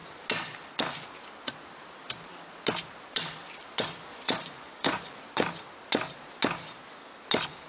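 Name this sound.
hatchet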